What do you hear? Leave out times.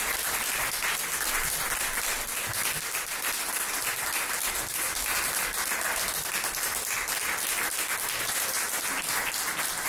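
Audience applauding: dense, steady clapping at an even level throughout.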